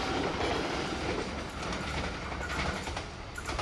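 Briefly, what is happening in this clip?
Diesel-hauled passenger train approaching with a low engine rumble that grows louder.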